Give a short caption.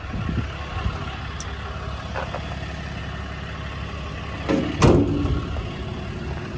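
Ram 5500's 6.7 Cummins diesel idling steadily.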